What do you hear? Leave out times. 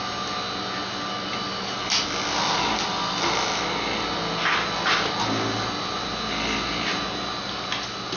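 Steady hum of running laboratory equipment, with scattered clicks and knocks of plastic tubes and lab ware being handled.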